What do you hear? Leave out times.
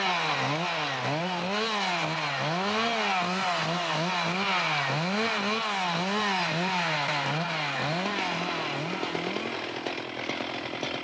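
Two-stroke chainsaw running hard and cutting wood.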